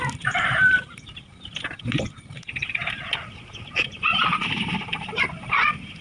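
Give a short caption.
Chickens clucking in short, scattered calls, with a few sharp knocks in between.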